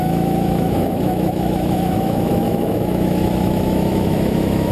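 Go-kart engine running hard, heard from on board the kart, its pitch rising slowly and steadily as the kart accelerates through a corner.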